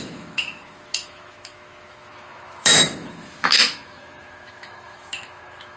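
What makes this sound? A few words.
power hammer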